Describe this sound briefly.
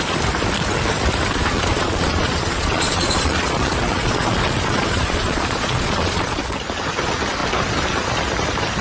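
Steady rain falling, with an occasional faint knock.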